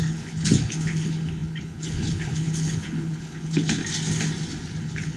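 A steady low hum and hiss, with a few soft knocks of footsteps on a sailboat deck.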